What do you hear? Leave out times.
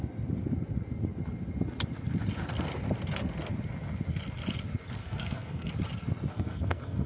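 Wind buffeting the microphone of a phone mounted on a moving electric bike, a steady, choppy low rumble.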